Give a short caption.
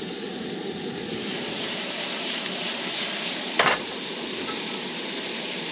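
Salmon steaks sizzling in oil in skillets on a two-burner propane camp stove, a steady frying hiss. A few sharp clinks and short scrapes of a metal spatula against the pan come through as the fish is turned.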